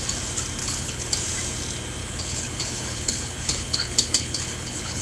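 Pen tapping and scratching on an interactive whiteboard while words are written, heard as light, irregular ticks over a steady low hum.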